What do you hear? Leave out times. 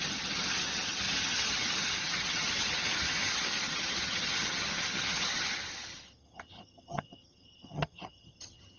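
Food frying in hot oil, a loud steady sizzle.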